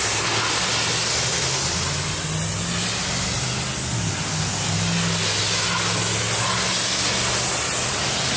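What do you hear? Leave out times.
Pressure-washer spray rinsing an RV's painted rear panel: a steady, loud hiss of water hitting the wall.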